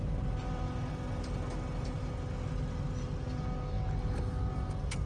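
Skid steer loader's engine running steadily with a whine, heard from inside the closed cab. A sharp click comes near the end, and the engine's pitch starts to drop.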